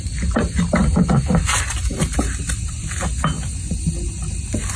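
Brake caliper pistons being wiggled and worked out of their bores by gloved hands: scattered, irregular clicks and knocks of metal on the rusty caliper.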